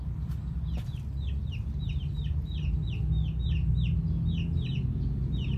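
Chicks peeping: quick high chirps that fall in pitch, a few each second, with a steady low rumble underneath.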